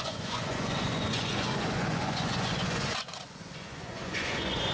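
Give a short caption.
Dough rounds deep-frying in hot oil in a large iron kadhai, a steady sizzle with sharp clicks of the metal skimmer against the pan.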